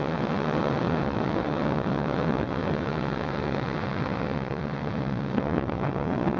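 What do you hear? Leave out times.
Heavy storm surf breaking and churning on a rocky shore, a continuous loud rushing roar of crashing water, with wind buffeting the microphone.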